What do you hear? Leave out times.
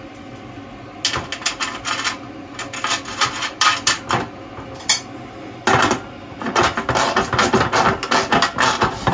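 Repeated bursts of light metallic clinking and rattling from tools and fittings being handled against a metal consumer unit enclosure.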